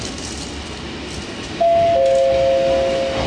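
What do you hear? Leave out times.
Toyama Chihō Railway electric train pulling away from a station, its wheels and motors rumbling.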